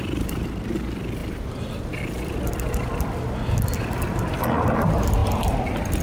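Bicycle riding over pavement: a steady low rumble, with a louder rough rushing noise about four and a half seconds in that fades over a second or so.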